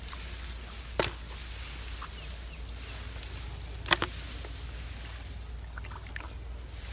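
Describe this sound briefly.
Hands faintly sloshing and groping through shallow muddy water among rice plants.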